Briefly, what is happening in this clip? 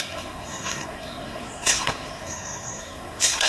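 A string of sharp clicks and knocks, several coming in quick pairs, with two faint high tones between them.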